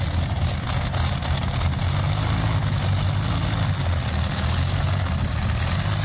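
Modified pulling tractor's twin Rolls-Royce Griffon V12 aero engines idling with a steady low rumble.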